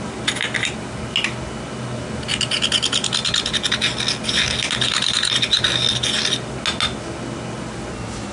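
Pressed eyeshadow being scraped and crumbled out of its pot with a small tool: a rapid scratching run lasting about four seconds, with a few sharp clicks from handling the pot before and after.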